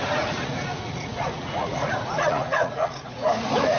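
Dogs barking in short, sharp calls over the chatter of a crowd.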